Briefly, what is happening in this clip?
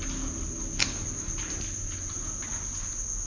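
Crickets trilling steadily on one high note.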